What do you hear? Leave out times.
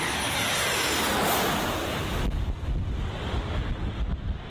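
Jet airliner engines during landings, loud and steady.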